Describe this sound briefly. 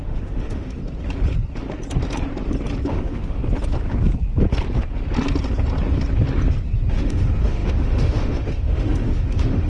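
Downhill mountain bike riding a dirt and rock trail: wind buffeting the helmet-mounted microphone, with the bike's tyres, chain and frame rattling and clicking over the rough ground.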